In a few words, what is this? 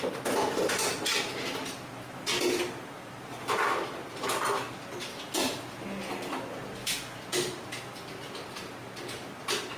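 object handling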